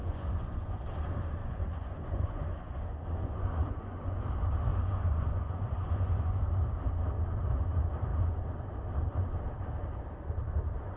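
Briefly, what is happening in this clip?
Strong wind buffeting the microphone in a steady low rumble, over small waves splashing and lapping against a concrete bank.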